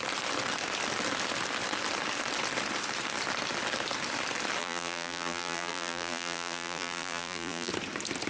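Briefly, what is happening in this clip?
Steady rain falling on a pond, wet ground and a wooden deck.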